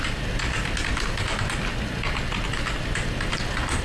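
Typing on a computer keyboard: a steady run of quick, irregular key clicks.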